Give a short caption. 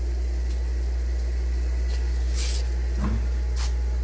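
Steady low hum of aquarium equipment in a room full of tanks.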